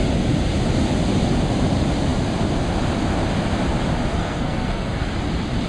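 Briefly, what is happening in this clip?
Ocean surf breaking and washing up a sandy beach: a steady rushing of several lines of waves, with no single crash standing out.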